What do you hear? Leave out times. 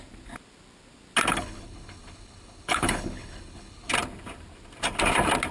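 Wire-mesh peanut feeder, with the camera fixed to it, knocked and rattled in a run of sharp clicks and clattering clusters: blue jays landing on it and pecking at the peanuts.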